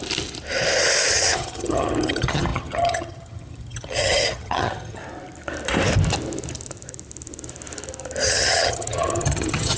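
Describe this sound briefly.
Close-up eating sounds: wet chewing, smacking and swallowing of rice and soya chunk curry eaten by hand, with squelches of fingers mixing rice on a plate. The sounds come in irregular bursts, with a few soft low thumps.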